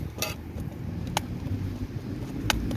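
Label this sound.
car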